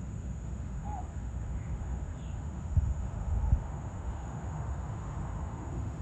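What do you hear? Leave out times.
Evening ambience dominated by a steady, high-pitched insect trill, typical of crickets, with a low rumble underneath.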